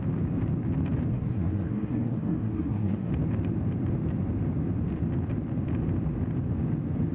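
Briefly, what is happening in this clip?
Boeing 747 jet engines at take-off thrust, heard inside the passenger cabin as a loud, steady, deep rumble with a hiss of air noise above it.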